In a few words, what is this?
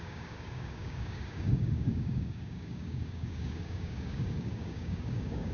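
thunder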